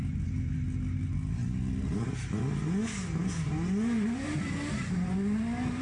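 Lancia Delta S4's turbocharged and supercharged four-cylinder engine idling with a low rumble, then revved up and down several times and launched off the start line. It climbs in pitch through the gears, with short drops at each shift, as the car pulls away.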